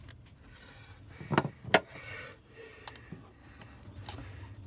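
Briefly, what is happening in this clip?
Hand-work sounds of a new spin-on fuel filter being fitted to a marine diesel engine: light rubbing and a few scattered clicks.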